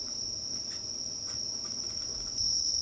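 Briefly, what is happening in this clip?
Steady high-pitched insect trill, unbroken throughout, its loudness stepping up and down abruptly a few times. A few faint soft knocks sound underneath.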